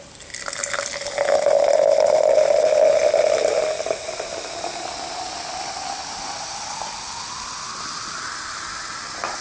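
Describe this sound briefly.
Tarkhun soda poured from a can into a glass jar.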